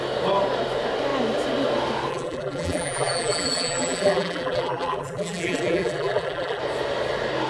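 Many children talking at once in a room, over a steady low electrical hum.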